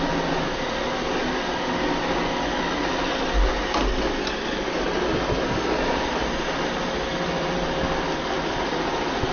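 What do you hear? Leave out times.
iRobot Roomba robot vacuum running over a rug: a steady hum of the vacuum motor and brushes with a steady whine.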